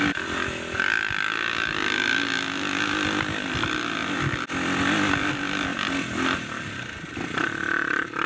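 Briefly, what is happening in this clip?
Dirt bike engine revving up and down under a constantly changing throttle, close to the mic.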